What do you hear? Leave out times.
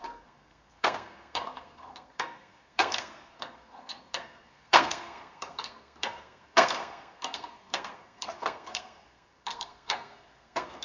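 Steel wrench clicking and clinking on the brass flare nuts of a refrigeration solenoid valve as it is refitted and turned to tighten the flare joints.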